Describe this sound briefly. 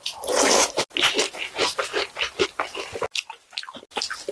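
Close-miked crunchy chewing of Jolly Pong, a sweet puffed-wheat snack, eaten by the spoonful out of milk: clusters of crackling bites with short pauses between mouthfuls.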